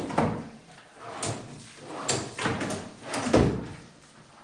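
Dressing-table drawers, lid and cabinet doors being opened and shut by hand: a string of knocks and clunks, the loudest a deep thump about three and a half seconds in.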